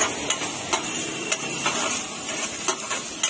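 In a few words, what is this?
frying pan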